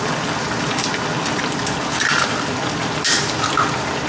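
Ramyeon broth with soft tofu simmering in a frying pan with a steady hiss, as an egg is cracked with a sharp tap a little past halfway and dropped in, followed by a few lighter clicks.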